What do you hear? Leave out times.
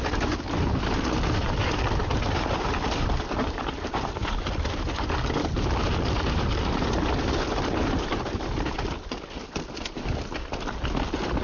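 Mountain bike descending a rocky trail: wind buffeting the camera microphone with a deep rumble, and tyres and frame clattering over rocks in a steady run of knocks and rattles.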